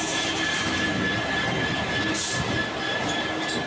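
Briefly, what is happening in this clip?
GB Railfreight Class 66 diesel-electric locomotive rolling slowly past at close range, its two-stroke V12 engine running with a steady high tone over the rumble, louder as the locomotive draws level.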